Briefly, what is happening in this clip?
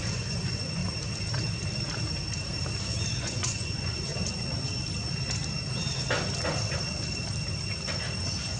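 Steady outdoor background: a continuous low rumble under a thin, steady high-pitched insect drone, with scattered light clicks and rustles of dry leaves.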